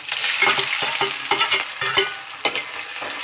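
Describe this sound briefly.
Chopped onions sizzling as they go into hot mustard oil in a steel kadai, with a steel spoon scraping and clicking against the pan as they are stirred.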